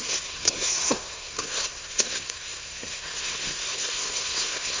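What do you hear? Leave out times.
Fried onion with garlic and ginger paste sizzling in a steel kadai after a little water is added, while a steel spatula stirs it with many scrapes and taps against the pan.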